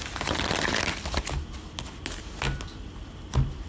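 Oceanic Tarot deck being shuffled, a rapid flutter of cards for about the first second, then a handful of short taps as the cards are split and set down on a cloth-covered table.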